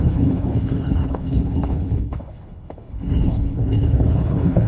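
Low, sustained background-score drone with steady pitched tones. It dips away about two and a half seconds in and swells back, with a few faint knocks.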